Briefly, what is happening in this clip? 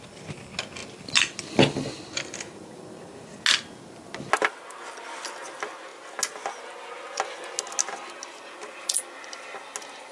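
Scattered sharp metallic clicks and clinks of hand tools and small metal parts: a screwdriver working spring clips off a Porsche G50 pedal cluster, and small parts dropped into a metal parts tray.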